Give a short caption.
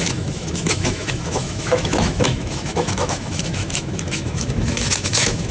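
Knife blade scraping scales off a grouper's skin, in irregular rasping strokes with scattered clicks.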